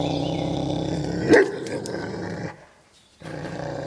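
Great Pyrenees dog growling low at a centipede on the floor, in two long growls with a short pause between them. One short, much louder bark breaks the first growl about one and a half seconds in.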